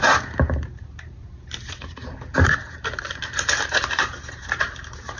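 Small clear plastic cosmetic packaging handled and picked open by fingers. A sharp click near the start, a louder tap about halfway, then a run of small ticks and crinkles.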